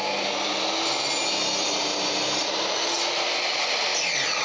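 Makita mitre saw, fitted with a blade for aluminium and wood, running at full speed and cutting through a wooden batten. About four seconds in, the motor is switched off and winds down with a falling whine.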